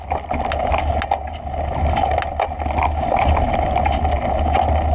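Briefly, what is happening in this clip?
Bicycle riding along a rough dirt trail: a steady low rumble of tyres and motion with irregular rattles and knocks as the bike goes over bumps.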